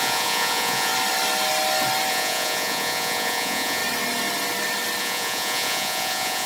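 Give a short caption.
Sawmill saw running and cutting through timber.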